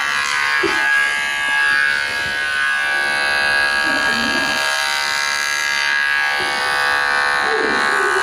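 Cordless electric hair clippers buzzing steadily as they cut short hair.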